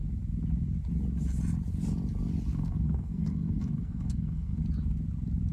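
Domestic cat purring in a steady low rumble that swells and eases in slow breaths, with a few faint soft clicks over it.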